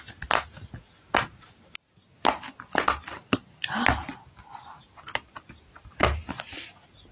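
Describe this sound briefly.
Silicone push-pop fidget toy (a pop-it) with its bubbles pressed in by fingers: irregular runs of short, sharp pops broken by brief pauses.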